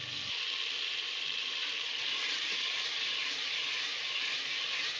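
Onion-tomato spice masala sizzling steadily in hot oil in an aluminium pot as it is stirred with a wooden spoon, the masala being fried through (bhunna) for aloo gobhi.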